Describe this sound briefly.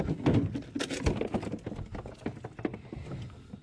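A run of irregular knocks, thumps and clatter in a small fishing boat while a just-caught bass is handled.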